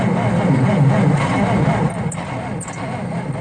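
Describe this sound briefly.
Chrysler 318 industrial V8 of a 1975 White 5542 combine cold-starting at about freezing.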